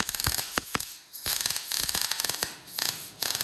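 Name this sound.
welder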